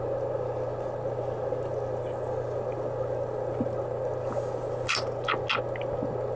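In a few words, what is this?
human vocal sound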